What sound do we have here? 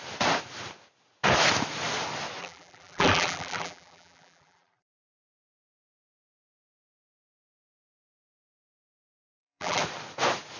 FX Footsteps Sand or Snow 01
foot, footstep, shoe, step, walk